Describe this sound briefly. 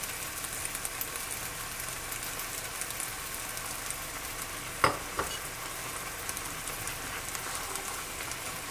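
Vegetables in milk and cornstarch-water sizzling steadily in a pan over high heat, with stirring.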